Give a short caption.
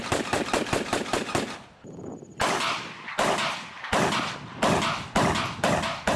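Rifle gunfire.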